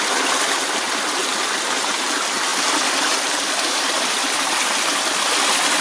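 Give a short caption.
A small woodland creek running over stones and a shallow riffle.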